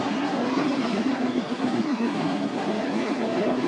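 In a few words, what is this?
freight train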